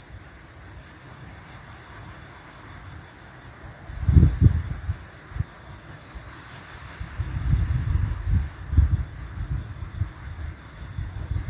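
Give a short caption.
A cricket chirping steadily, a high note pulsing at an even rapid rate without a break. Low rumbles swell under it a few times.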